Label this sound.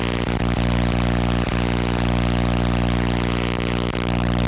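hum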